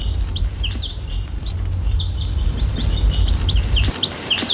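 Day-old chicks peeping: many short, high chirps in quick succession, over a faint low hum that cuts off about four seconds in.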